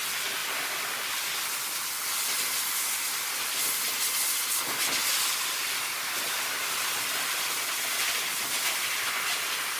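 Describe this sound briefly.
Corded electric pet clippers running steadily, with a constant hissing buzz as the blade shears through a husky's thick coat.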